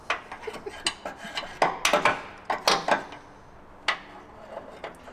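Clicks, knocks and rattles of plastic trim and parts being handled up under a Chevy K1500 pickup's dashboard. They come in quick clusters, loudest about one and a half to three and a half seconds in, with a few more knocks later.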